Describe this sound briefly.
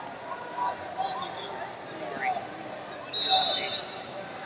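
Background noise of a large indoor wrestling arena.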